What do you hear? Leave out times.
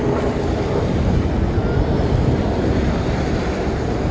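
Wind rumbling on the microphone over the steady wash of small surf breaking on the beach.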